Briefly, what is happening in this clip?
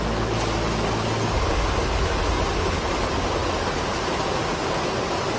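Mountain torrent rushing, a steady even hiss of running water.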